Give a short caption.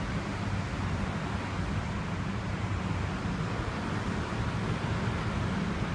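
Steady street ambience: a low hum of passing traffic with an even background rush, no distinct events.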